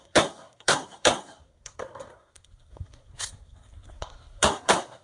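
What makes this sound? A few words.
pistol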